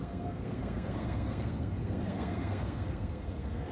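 Freight train of empty intermodal well cars rolling past: a steady, heavy rumble of wheels on the rails.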